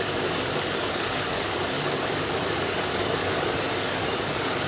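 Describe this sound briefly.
Steady, even hiss of background noise.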